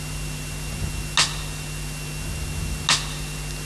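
Three short, sharp clicks spaced unevenly, the last just before the singing starts, over a steady low electrical hum with a faint high whine.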